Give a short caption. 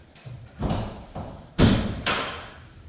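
Jeep Cherokee XJ hood pushed down by hand at its front edge, giving about five or six dull, irregular thumps.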